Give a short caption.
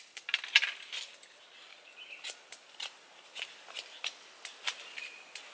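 Sparse sharp crackles and clicks from a small wood fire and the dry twigs and leaf litter around it.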